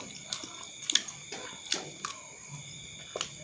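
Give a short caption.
Close-up wet chewing and biting of chewy cilok tapioca balls in chili sauce, with many short clicks throughout as a fork works in a metal bowl, over a faint steady high whine.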